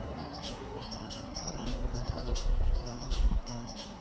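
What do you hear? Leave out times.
Eastern chipmunk giving its alarm chip call.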